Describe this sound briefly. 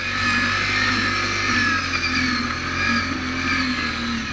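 ATV engine running at low, varying throttle on a muddy trail, its pitch wavering up and down.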